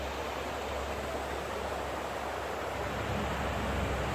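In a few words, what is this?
waterfall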